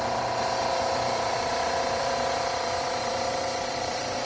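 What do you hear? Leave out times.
Rottler surfacing machine milling a warped aluminium cylinder head flat with a polycrystalline diamond (PCD) cutter, a steady machining whine with several held tones.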